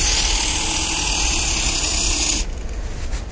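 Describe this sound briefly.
Small electric radio-controlled vehicle driving through snow.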